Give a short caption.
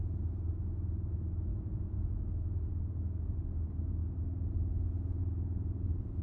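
Ford Focus RS heard from inside the cabin, cruising at a steady speed: an even, low engine and tyre drone that barely changes in pitch.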